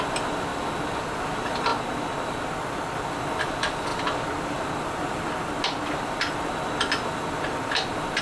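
Light metallic clicks and taps, scattered irregularly, as two small open-end wrenches are fitted against the collet and spindle of a CNC mill, over a steady room hum.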